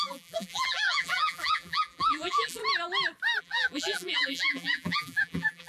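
26-day-old German shepherd puppies whining and yelping: a continuous string of short, high-pitched calls, each rising and falling, several a second.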